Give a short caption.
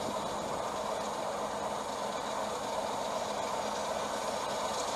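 BR Class 33 diesel locomotive running slowly past, its engine sound steady throughout.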